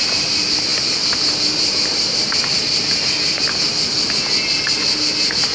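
Cicadas singing in chorus: a steady, high-pitched buzz with a fast pulsing texture.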